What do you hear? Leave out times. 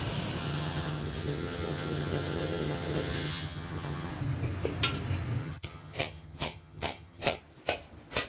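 Oxy-fuel cutting torch hissing steadily as it burns a round hole through a galvanized steel geyser end cap.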